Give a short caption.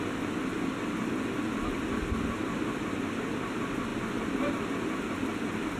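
Steady, even background noise.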